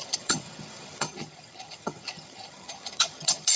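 About a dozen irregular sharp metallic clinks and knocks, the loudest near the end, as a turbocharger's centre section is worked against its cast-iron turbine housing and VTG vane ring to seat it. The metal-on-metal knocking of parts that do not yet drop into place.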